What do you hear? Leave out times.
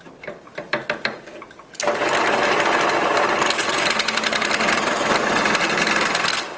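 A drill press running with a large twist bit boring into a wooden board.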